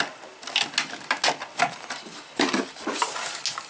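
Plastic cabinet of a Fisher-Price PXL 2000 TV being pressed shut and handled: a string of irregular clicks and knocks as the case halves snap together.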